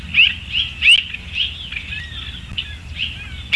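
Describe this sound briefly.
Small songbirds chirping and calling steadily, with a scatter of louder, sharp chirps standing out now and then, over a low steady hum.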